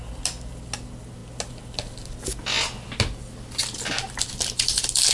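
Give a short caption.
Trading cards being handled and slid against one another while flipping through a freshly opened pack: soft rustles and small clicks, with a few louder swishes.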